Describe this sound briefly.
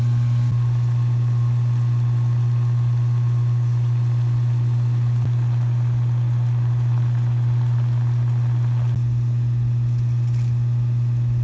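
A steady low hum throughout.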